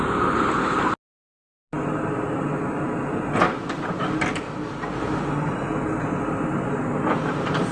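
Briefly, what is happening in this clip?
JCB 3DX backhoe loader's diesel engine running steadily under working load, with a steady high whine over it as the backhoe arm digs into the soil.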